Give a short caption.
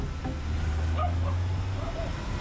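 Open-top Moke car driving, with a steady low rumble of engine, wind and road noise.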